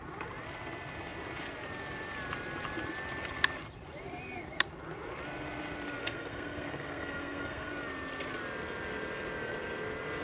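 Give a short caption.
Motor of a 3D-printed RC snow blower whining steadily as it chews through snow, its pitch dipping and recovering with the load.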